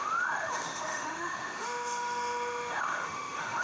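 Stepper motors of a Sherline CNC mill driving the axes under G-code control: a whine that glides up to a steady pitch as the motor accelerates, shifts to a higher set of pitches about two seconds in, glides down as it slows near three seconds, and rises again near the end.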